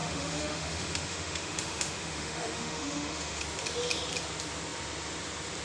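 A few light clicks and scrapes as wet ground masala paste is emptied from a steel mixer-grinder jar onto a steel plate, over a steady low hum.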